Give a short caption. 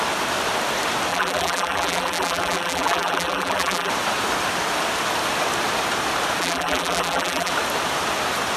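Steady heavy rain falling on a sheet of shallow floodwater: a dense, even hiss of drops splashing on the water surface.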